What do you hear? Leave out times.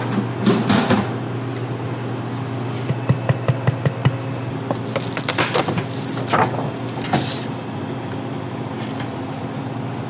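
Steady low electrical hum of running kitchen equipment.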